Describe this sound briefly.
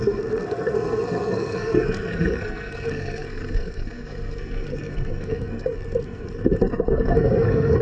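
Underwater ambience picked up by a camera microphone beneath the surface: a muffled, low rumble and gurgle of water.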